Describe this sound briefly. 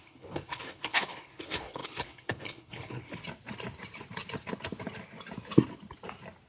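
Border terrier eating with its head down in a dish: faint, irregular crunching and clicking.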